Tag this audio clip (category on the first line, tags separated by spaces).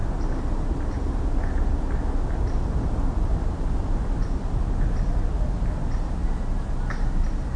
Soundscapes > Nature
alice-holt-forest natural-soundscape sound-installation raspberry-pi Dendrophone weather-data phenological-recording data-to-sound soundscape modified-soundscape artistic-intervention nature field-recording